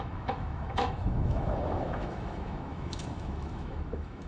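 Sharp knocks of wood being handled, the loudest about a second in, over a steady low rumble.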